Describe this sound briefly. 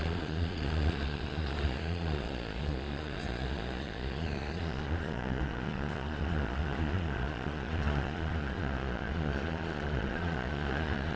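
New York City subway 5 train running through a tunnel, heard from inside the car: a steady, loud rumble of wheels on the track.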